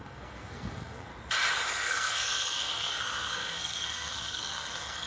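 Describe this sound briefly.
A bicycle's tyre skidding across asphalt in a drift slide.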